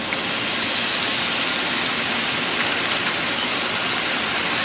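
Seasoned, marinated chicken breast strips sizzling steadily on a Blackstone flat-top griddle heated on high, growing a little louder near the end.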